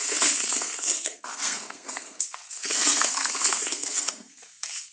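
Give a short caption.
Dry sand-cement lumps being crumbled and crushed by hand, a gritty crunching that comes in irregular strokes.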